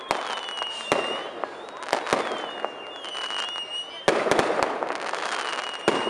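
Fireworks going off: repeated sharp bangs of bursting shells over a steady crackle, with several whistles that glide down in pitch, each lasting about a second.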